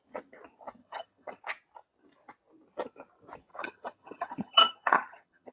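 Close-miked mouth sounds of a person eating: irregular chewing clicks and smacks, with a sharper, louder click about four and a half seconds in.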